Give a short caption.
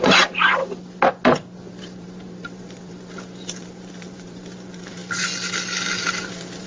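A spatula scraping and stirring crumbled tofu in a skillet.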